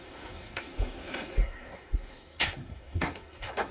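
Rustling and handling noise from a phone held on a bunk bed among bedding, with low thumps and several sharp clicks or knocks, the loudest in the second half. A faint, brief gliding pitched sound comes about one and a half seconds in.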